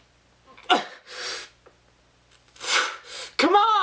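A man straining at a one-arm pull-up: a short grunt about a second in, hard puffs of breath, and a loud strained cry near the end that rises and falls in pitch.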